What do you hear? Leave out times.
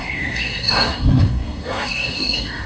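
Birds chirping with short falling calls throughout, and a handful of sharp knocks and thumps from hands working tape and a paper template against the ute's steel front guard.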